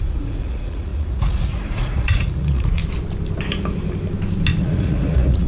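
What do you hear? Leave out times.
A soft flour tortilla being handled and tucked over a plate of food, with scattered light clicks and taps of fingers and nails against the plate.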